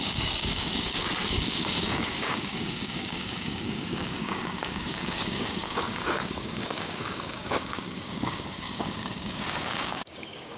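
Two New York strip steaks sizzling on a grill grate over a wood campfire, with a steady hiss and a few sharp pops. The sizzle grows fainter and cuts off near the end.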